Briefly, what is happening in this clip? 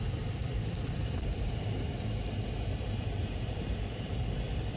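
Car driving slowly over a snow-covered street, heard from inside the cabin: a steady low rumble of engine and tyres, with a few brief knocks.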